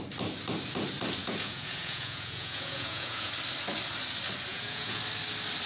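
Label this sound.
hammer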